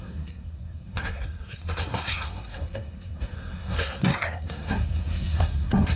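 Snowmobile track being handled and fitted onto the chassis: scattered knocks, clicks and rustles of the rubber track and its metal clips, the sharpest knocks about three and a half seconds in and near the end, over a low steady hum.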